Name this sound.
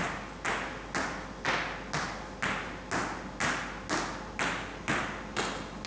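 taps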